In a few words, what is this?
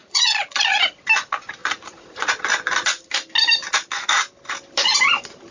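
drill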